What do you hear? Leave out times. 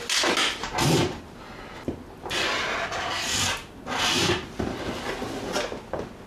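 Felt-tip marker drawn across a cardboard shoebox in several short scratchy strokes, with light knocks and rustles as the box is handled.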